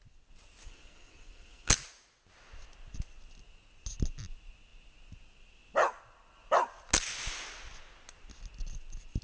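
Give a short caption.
Mullens feist dog tree-barking at a treed raccoon.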